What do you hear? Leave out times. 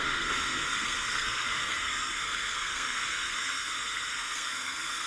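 Ethanol–nitrous oxide liquid rocket engine firing on a static test stand.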